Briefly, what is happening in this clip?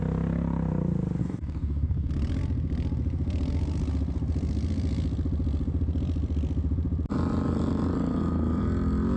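ATV engines revving hard through mud and water, rising and falling in pitch, over several edited clips.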